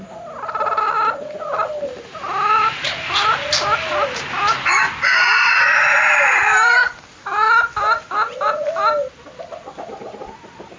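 Hens clucking in quick repeated calls, with a rooster crowing once, loudest about halfway through; the clucking fades away in the last couple of seconds.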